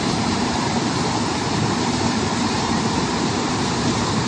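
Steady rush of water spilling over small stepped weirs in a concrete channel.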